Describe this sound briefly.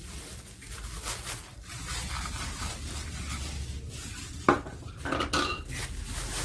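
Clear plastic packaging bags crinkling as they are pulled open, with hard plastic vacuum-cleaner nozzles and attachments clicking and knocking on a wooden tabletop.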